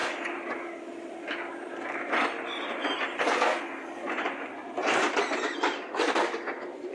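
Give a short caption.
JCB backhoe loader's diesel engine running with a steady hum, broken by a string of sharp, irregular knocks and clanks as the machine works.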